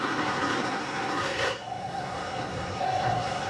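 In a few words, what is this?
diesel engine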